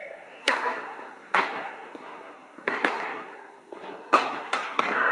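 Tennis serve and rally: a string of sharp pops from racket strikes and ball bounces, six or seven in all, each ringing on in the echo of a large indoor hall.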